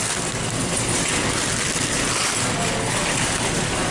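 Plastic-wrapped candy bags rustling and crinkling as they are handled, a continuous crackly rustle with small scattered crackles.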